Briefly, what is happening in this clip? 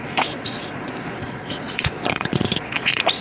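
A spatula scraping and knocking against a pan as it stirs vermicelli boiling in jaggery water.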